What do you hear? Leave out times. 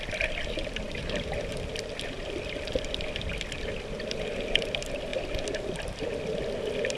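Muffled underwater sound of moving water, heard with the microphone submerged, with many faint crackling clicks.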